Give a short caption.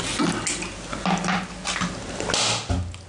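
Scattered light clicks and knocks of things being handled at a table with dishes on it, with a couple of short low hums of a voice.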